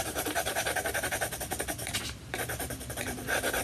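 Pencil shading on a sheet of paper: quick back-and-forth scratching strokes, with a short pause about halfway through.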